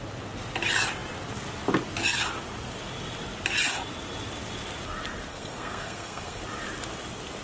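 Chopped onions and cumin seeds frying in oil in a large pan with a steady sizzle, stirred with a spatula that scrapes the pan three times in the first half.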